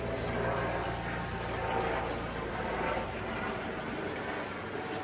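Water sloshing and splashing in a plastic bowl as a koi swims round it, over a steady low mechanical hum that fades out about four seconds in.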